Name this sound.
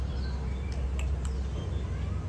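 rumble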